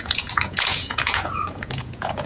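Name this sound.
snack wrapper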